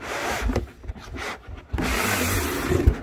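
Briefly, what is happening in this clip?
Cardboard rubbing and scraping as an item is worked out of a cardboard shipping box: a few short scrapes.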